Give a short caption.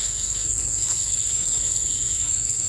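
Steady, high-pitched insect chirring.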